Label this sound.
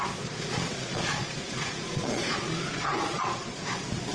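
spatula stirring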